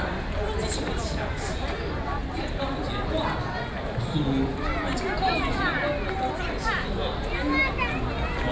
Sec., Neihu Rd., Taipei City - Festival
Walking along the lake, Very many people in the park, Distance came the sound of fireworks, Footsteps
Please turn up the volume a little. Binaural recordings, Sony PCM D100+ Soundman OKM II